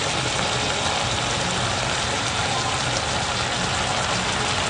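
Brussels sprouts sizzling and simmering in olive oil and a little water in a pan: a steady crackling hiss that cuts off suddenly at the end.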